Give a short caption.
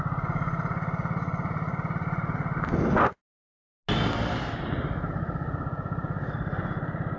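Small vehicle engine running steadily while riding along a road, with road and wind noise.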